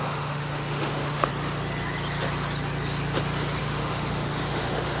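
Radio-controlled stock-class racing trucks running on a dirt track: a steady mixed whirr of several small motors and tyres, with two sharp knocks about a second and a half and three and a half seconds in.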